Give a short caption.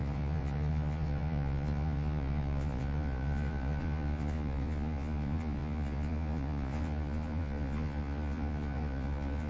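Cabin sound of a Volvo B5TL double-decker bus travelling at speed: a steady low drone of the engine, with tyre and road noise heard from inside the cabin.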